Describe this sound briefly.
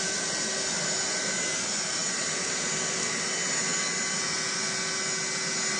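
Shop vac running steadily, a constant rush of air with a high motor whine, as its floor nozzle is pushed over the floor sucking up dryer lint and dust.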